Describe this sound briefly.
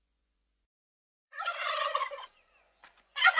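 Male turkeys gobbling.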